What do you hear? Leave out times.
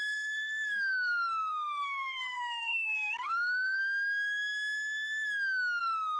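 Wail siren of a SAMU ambulance motorcycle, cycling steadily.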